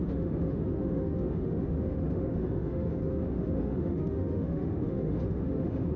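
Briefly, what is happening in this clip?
Steady roar inside a jet airliner's cabin at cruise: engine and airflow noise, deep and even, with now and then a faint click.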